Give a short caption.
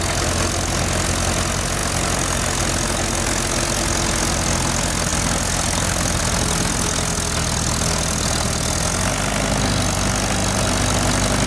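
McCormick Farmall tractor's four-cylinder engine running steadily under load as it pulls a weighted sled.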